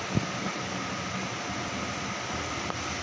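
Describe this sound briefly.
Heavy rain hissing steadily on a wet mountain road, with the engines of a convoy of Elf minibuses climbing toward the microphone.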